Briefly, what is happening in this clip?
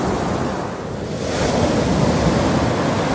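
Mediterranean surf breaking on a pebble beach.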